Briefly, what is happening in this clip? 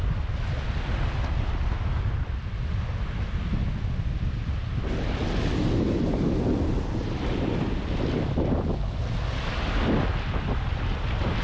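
Wind rumbling steadily on the microphone, with small waves washing up onto a sandy shore in irregular swells.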